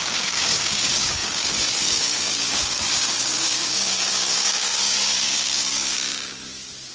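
Railway locomotive running: a loud, steady rushing noise that drops away sharply about six and a half seconds in.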